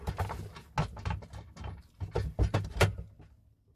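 Irregular knocks, clacks and short scrapes of a sliding mitre saw's plastic and metal head unit being handled and lined up on its steel sliding rods. The loudest knock comes about three seconds in, and then the handling stops.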